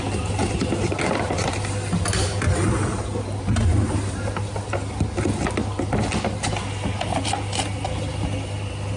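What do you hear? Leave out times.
Kitchen handling sounds: a few sharp clicks.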